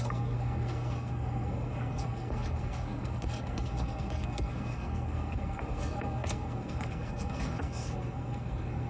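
Paper dollar bills handled one by one: a few faint, scattered ticks and rustles over a steady low hum.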